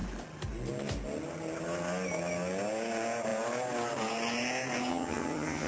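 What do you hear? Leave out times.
Drift car's engine revving hard, its pitch sweeping up and down again and again as the throttle is worked while the car slides around the wet tarmac.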